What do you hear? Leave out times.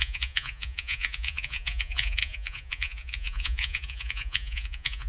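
Steady fast typing on a Monokei x TGR Tomo custom mechanical keyboard with Akko POM Silver linear switches lubed with 205g0, a polycarbonate plate, TX stabilizers and DMK keycaps: a quick run of key clacks with a few short pauses. A low steady hum sits underneath.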